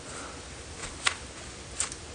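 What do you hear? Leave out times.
A long metal hinge, its barrel ends tack-welded to the pin, being handled and worked by hand.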